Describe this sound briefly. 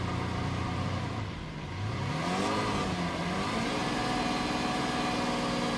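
Lamborghini Veneno's 6.5-litre V12 idling steadily just after start-up.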